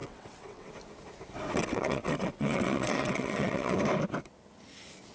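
Scraping and rubbing handling noise, loud for about two and a half seconds from nearly two seconds in, then dropping away.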